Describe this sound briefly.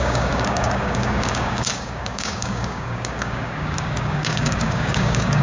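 Wood campfire in a metal fire ring crackling, with frequent irregular sharp pops over a steady low hum.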